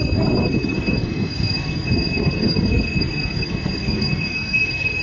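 Strong storm wind buffeting the phone's microphone: a loud, low, gusting rumble that rises and falls unevenly.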